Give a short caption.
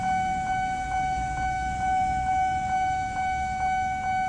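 Railway level-crossing warning alarm sounding continuously: one steady ringing tone with a rapid pulsing beat, over the low rumble of road traffic. It warns that a train is approaching the crossing.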